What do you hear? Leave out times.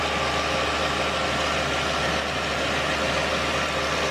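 Engine of a Bobcat 864 compact track loader running under work.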